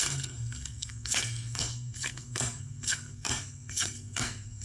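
Weiss Schwarz trading cards being flipped one by one through a freshly opened booster pack, each card giving a light snap, about two a second from about a second in, over a faint steady low hum.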